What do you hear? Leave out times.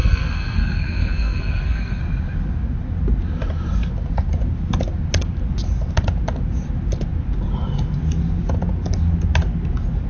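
Typing on a computer keyboard.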